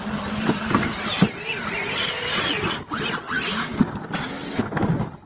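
Battery-powered ride-on toy Jeep running with a steady electric-motor hum, among voices and shrieks, then knocks and a clatter about three to three and a half seconds in as the toy tips over onto its side.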